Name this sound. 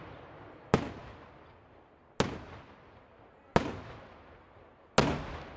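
fireworks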